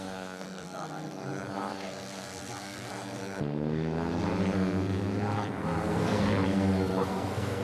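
Racing engines of 130 cc four-stroke underbone motorcycles at high revs as the bikes pass. About three and a half seconds in, the sound changes abruptly to a fuller, lower note as several bikes come on together.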